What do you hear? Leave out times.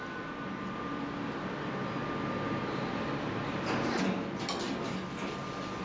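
A 1975 MAN high-speed elevator car travelling down at speed.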